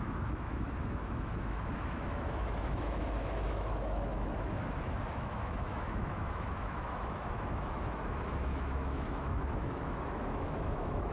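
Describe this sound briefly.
Four-engined Airbus A380 slowing on the runway just after touchdown: a loud, steady rush of jet engine noise with a deep rumble underneath.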